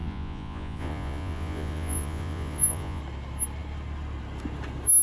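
Hummer H3's engine running at low revs as the truck creeps over rock, a steady low hum with tyre and gravel noise. A few short, high-pitched squeaks come over it, the loudest near the end.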